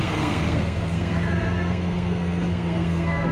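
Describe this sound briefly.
Engine of a small old vehicle running steadily under way, a low drone heard from inside the cab, with road and wind noise.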